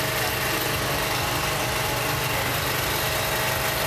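A steady, unchanging engine rumble with a constant hum running through it.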